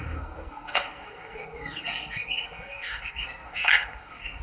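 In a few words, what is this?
egg cracking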